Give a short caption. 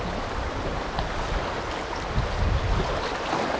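Steady rushing of river water around a canoe running through rapids, with a low rumble of wind on the microphone.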